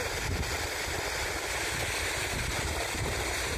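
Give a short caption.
Steady rushing water, an even hiss.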